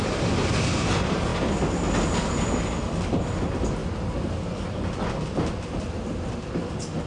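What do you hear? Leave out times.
Tram running along its rails, heard from on board.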